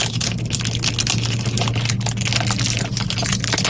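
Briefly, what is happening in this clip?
Plastic wrapping crinkling in irregular crackles as a perfume bottle is worked out of it by hand.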